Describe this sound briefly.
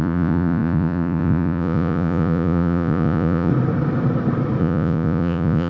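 Steady mechanical hum and rumble.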